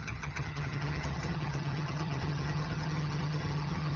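Zongshen ZS190 190cc single-cylinder engine of a mini motorcycle starting and settling into a steady idle within about a second. The idle is set just over 2000 rpm and it runs through a new muffler with a baffle (dB killer) fitted.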